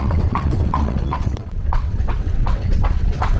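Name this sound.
horse hooves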